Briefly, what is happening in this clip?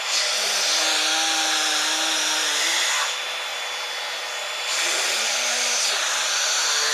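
Vacuum cleaner running with a steady high motor whine.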